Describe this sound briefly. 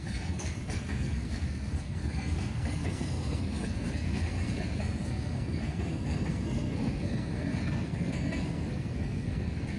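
CSX freight train's cars rolling past: a steady low rumble of steel wheels on rail, with the clickety-clack of wheels crossing rail joints.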